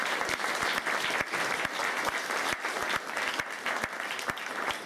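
Audience applauding: dense, steady clapping of many hands that thins out near the end.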